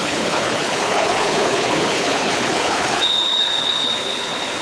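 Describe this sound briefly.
Steady wash of splashing water and crowd noise at a water polo match.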